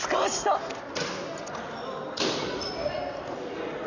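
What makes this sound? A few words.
volleyball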